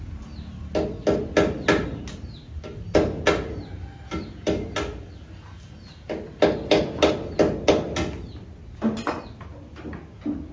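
Hammering on the engine of an old jeep-type vehicle: sharp strikes in quick runs of two to four, with short pauses between.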